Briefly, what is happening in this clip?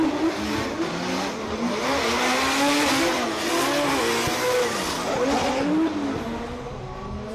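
Drift car engine revving hard, its pitch swinging up and down.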